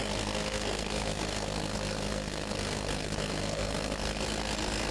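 Power drill starting suddenly and running at a steady speed, spinning a plusnut installer to set a plusnut (rivet nut) into van body sheet metal.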